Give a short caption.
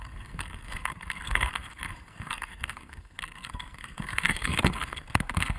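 Rustling, scuffing and small knocks of a person clambering along a rocky bank, with clothing and footsteps close to a head-mounted camera's microphone.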